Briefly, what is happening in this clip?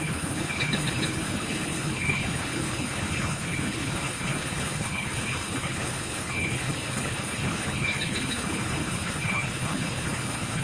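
Insects chirping in a steady, repeating rhythm over a constant hiss.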